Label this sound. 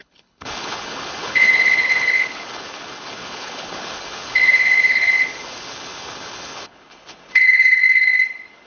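telephone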